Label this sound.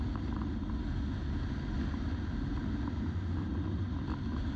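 siren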